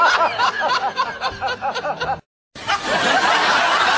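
Rapid, high-pitched laughter, a continuous run of quick 'ha's, that cuts off abruptly about two and a half seconds in. After a brief silence, a steady noisy background with a faint voice takes over.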